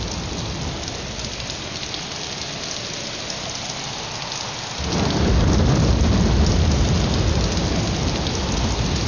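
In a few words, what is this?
rain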